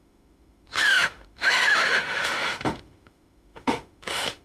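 Cordless power drill boring a hole in the bottom of a tripod head. The motor runs in two bursts about a second in, rising and falling in pitch, then gives two short blips near the end.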